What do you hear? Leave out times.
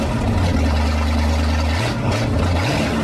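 Boat's inboard sterndrive engine running while being fogged with fogging oil, its speed rising and falling unevenly.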